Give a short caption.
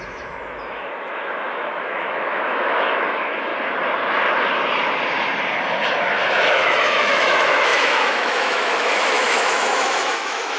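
Ryanair Boeing 737 jet airliner on final approach passing low overhead.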